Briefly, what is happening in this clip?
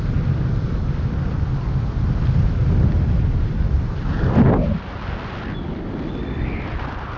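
Airflow buffeting the camera's microphone during a paraglider flight: a steady low rumble of wind noise.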